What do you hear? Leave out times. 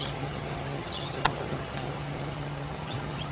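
Small birds chirping, short quick calls repeated again and again, over a steady low hum.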